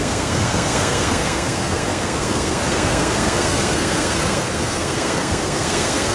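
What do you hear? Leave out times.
Sea surf washing over a rocky shore.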